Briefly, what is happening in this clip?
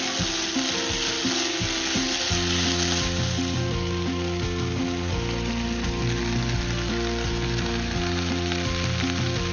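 Chopped banana flower sizzling as it fries in oil in a wide pan while a wooden spatula stirs it, with a few sharp clicks of the spatula against the pan.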